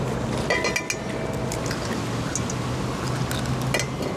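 Eggs cracked against the rim of an enamel bowl: a clinking knock with a short ring about a second in, and another sharp knock near the end.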